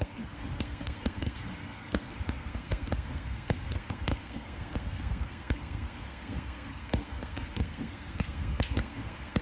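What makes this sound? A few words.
embroidery needle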